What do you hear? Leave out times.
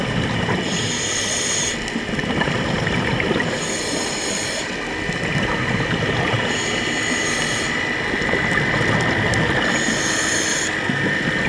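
Scuba regulator breathing underwater.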